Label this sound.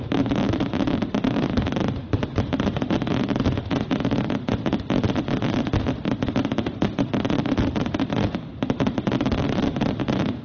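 fireworks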